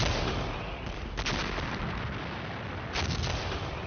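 Artillery field gun firing three heavy shots, spaced about one and a half to two seconds apart, each trailing off into a long rumble.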